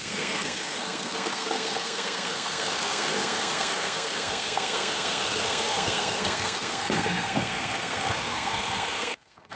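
Jet of water from a hose spraying into a cooler of ice, a steady loud hiss and splash that cuts off suddenly near the end. Faint crinkling of a bag follows.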